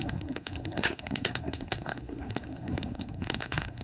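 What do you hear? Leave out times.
Wood fire crackling, with irregular sharp pops and snaps, a few of them louder, over a low hiss.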